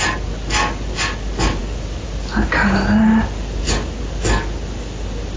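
Pastel pencil scratching in short, quick strokes across pastel paper, a faint stroke every half second or so. About halfway through there is a brief, soft voice sound.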